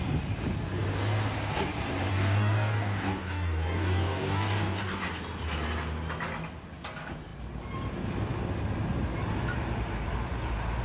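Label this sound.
truck engine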